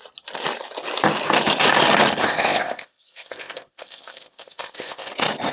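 Small clear plastic parts bag crinkling and rustling in the hands as a 34-pin IDC ribbon connector is worked out of it. The crinkling is loudest in the first half, then gives way to lighter rustles and small clicks.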